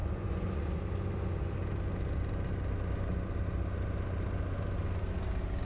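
Bombardier snowcat's diesel engine running steadily as the tracked machine drives through snow, heard from inside the cab. The low drone grows a little louder near the end.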